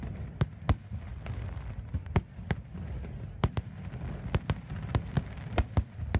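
Aerial firework shells bursting in a display: a quick, irregular series of sharp bangs over a continuous low rumble.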